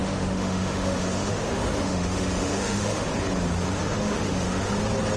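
Sherp all-terrain vehicle's diesel engine running steadily under way, its drone rising and falling slightly in pitch.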